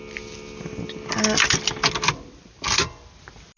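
Keys rattling and an ignition switch clicking as the car key is turned, ending with one sharp, loud click about three seconds in.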